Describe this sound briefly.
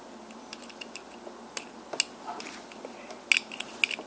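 Scattered small, sharp clicks and taps of a hand tool against the axles and wheels of a vintage Hot Wheels Redline die-cast car as an axle is bent to straighten its steering.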